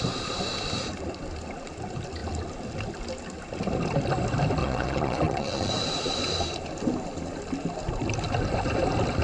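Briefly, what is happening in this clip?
Scuba diver breathing through a regulator underwater.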